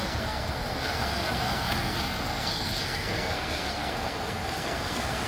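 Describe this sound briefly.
Steady wind and rain noise, with low wind rumble buffeting the microphone.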